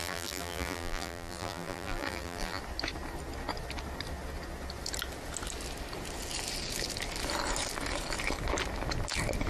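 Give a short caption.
Close-miked chewing of soft, creamy mille crêpe cake.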